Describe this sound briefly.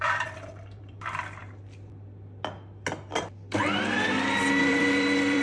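A few rattles and clicks.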